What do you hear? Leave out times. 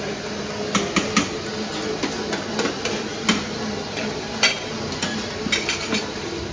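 Metal clinks and clatter of serving spoons and stainless-steel chafing-dish lids at a buffet.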